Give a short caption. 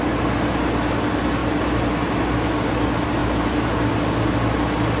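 KiHa 125 diesel railcar standing at the platform with its engine idling: a steady low hum with a constant drone.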